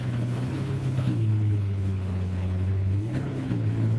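Car engine running at low revs with a deep, steady note. The note drops lower about a second in, then rises and falls back in a short blip of revs near the end.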